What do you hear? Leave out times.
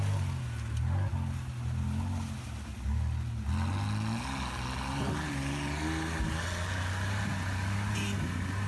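Engine of a lifted, mud-covered Jeep-style buggy revving repeatedly as its big mud tires churn through a bog.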